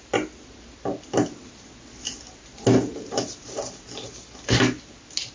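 Light clicks and knocks from handling wires at a plastic screw terminal block, coming irregularly with the sharpest knock about two and a half seconds in.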